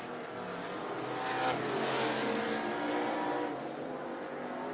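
Several dirt-track stock cars racing around the oval, their engines revving up and down through the turns. The engines are loudest about two seconds in.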